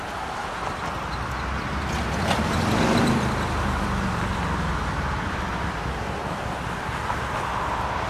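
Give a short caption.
Suburban street ambience: a steady low hum of distant traffic.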